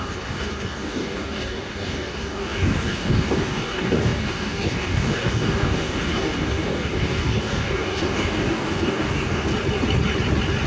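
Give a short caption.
Passenger train carriages rolling slowly out of a station, the wheels clattering and knocking over the rail joints.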